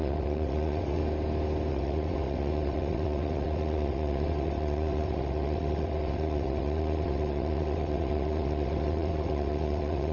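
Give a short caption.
Single-engine piston airplane's engine and propeller droning steadily in cruise flight, heard inside the cockpit.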